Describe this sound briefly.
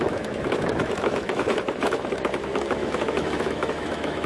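A small motor vehicle's engine running as it rides along a bumpy dirt track, with irregular rattling and knocking throughout.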